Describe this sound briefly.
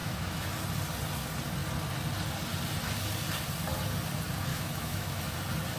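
Vegetables sizzling as they are stir-fried in a stainless steel wok and turned with a silicone spatula, over a steady low mechanical hum.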